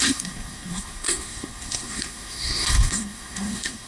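A few scattered sharp clicks at irregular intervals, the loudest about a second in, and a low thump about two and a half seconds in, with a faint voice in the background.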